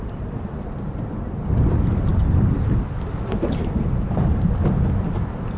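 Wind rumbling on the microphone and water sounds on a small open boat, louder from about one and a half seconds in, with a few faint sharp clicks.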